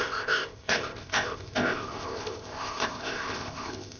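Metal spatula scraping across a steel flat-top griddle as it turns tater tots, with a few sharp clicks where the blade strikes the plate and a light sizzle underneath.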